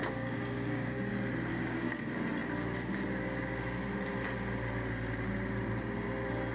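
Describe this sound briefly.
Kobelco SK30SR mini excavator's diesel engine running steadily under working load while the machine moves sand, its note shifting slightly as the hydraulics work.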